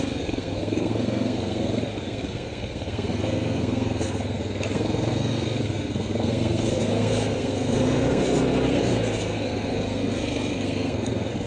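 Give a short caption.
Quad bike engine running under way on a rough track, its pitch rising and falling with the throttle.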